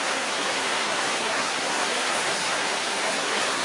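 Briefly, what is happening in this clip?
Fast, high water of a rain-swollen, flooding creek rushing and churning steadily over rocks and around the bridge piers.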